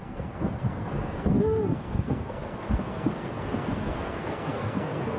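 Whitewater rapid rushing around a plastic canoe, with wind on the microphone and a few knocks as the hull strikes the water and rocks while the canoe is spun around.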